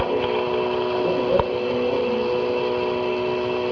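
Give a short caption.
Open telephone line with a steady electrical hum and hiss, growing slowly louder, with a few sharp clicks on the line.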